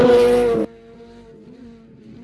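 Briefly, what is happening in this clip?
Traxxas Slash 2WD RC truck's electric motor and drivetrain whining, the pitch rising and falling with the throttle as it drives through sand.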